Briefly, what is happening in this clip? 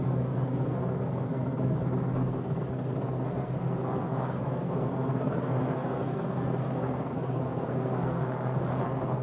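Westland Sea King rescue helicopter's rotors and turbine engines running steadily, with a constant low drone under a loud rushing noise.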